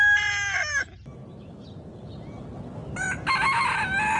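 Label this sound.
rooster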